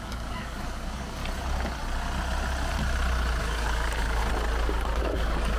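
Hyundai Palisade driving, a steady low road and engine rumble that grows louder as the car picks up speed.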